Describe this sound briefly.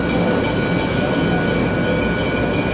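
Canadian National 2-8-2 steam locomotive #3254 hissing steam.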